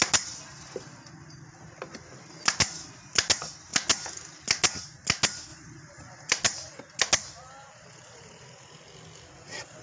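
Pneumatic nail gun firing nails into MDF board: about eight sharp cracks, most as quick double snaps, at an uneven pace of roughly one a second, stopping about three-quarters of the way through.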